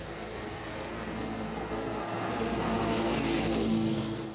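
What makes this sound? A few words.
truck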